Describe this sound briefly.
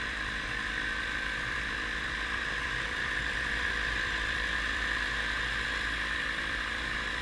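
Paramotor engine and propeller running steadily in flight.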